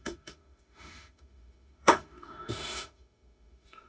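A few small clicks as the last of a 12-ounce can of cider is tipped out over a pint glass, then one sharp knock about two seconds in as the aluminium can is set down on the counter, followed by a short rustling hiss.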